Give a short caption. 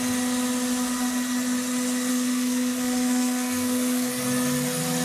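CNC router spindle running at high speed and cutting into a white sheet, a steady high whine over cutting noise.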